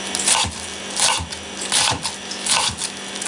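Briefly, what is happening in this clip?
Kitchen knife slicing and dicing a red onion on a wooden cutting board.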